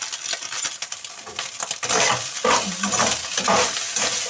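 A spoon stirring and scraping fried rice in a wok on a gas stove, with a light sizzle. The stirring grows louder about two seconds in: a run of scraping strokes against the pan.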